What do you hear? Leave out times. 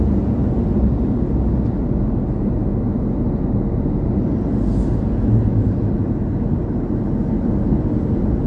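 Steady low road and engine rumble of a car cruising at an even speed, heard from inside the cabin.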